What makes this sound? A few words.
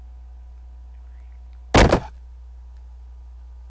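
phone handling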